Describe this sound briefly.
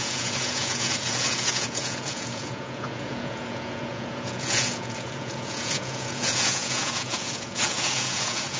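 Scraping and rubbing sounds of kitchen work, coming in several bouts.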